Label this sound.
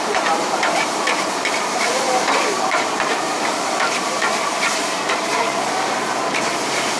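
wok stir-frying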